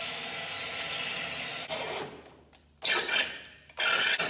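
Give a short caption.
Cordless drill spinning a grinding stone against the metal of a small engine's recoil starter cover, grinding out a ragged drilled hole in its centre.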